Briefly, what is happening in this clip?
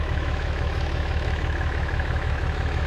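MaK V65 diesel locomotive approaching under power.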